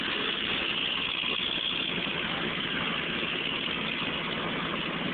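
B-25 Mitchell bomber's radial engines running steadily at low taxi power, a distant even drone with no distinct beat that swells slightly about one and a half seconds in.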